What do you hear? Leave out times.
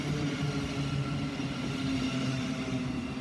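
Thameslink Class 700 electric multiple unit running along the platform.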